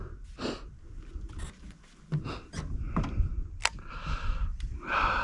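Baitcasting rod and reel being worked through a lure cast and retrieve: scattered sharp clicks and short whirring passages from the reel.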